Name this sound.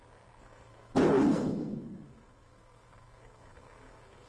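burst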